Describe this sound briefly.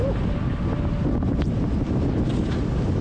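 Loud wind rushing over the camera microphone of a skier heading downhill, with the hiss and scrape of skis on packed snow underneath.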